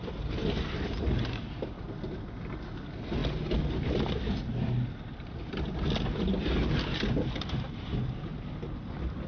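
Off-road 4x4 creeping down a steep rocky trail, heard from inside the cab: a low engine and drivetrain rumble with scattered knocks and rattles as the tyres climb over rocks, busiest in the middle of the stretch.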